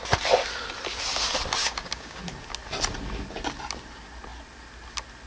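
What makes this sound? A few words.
bedding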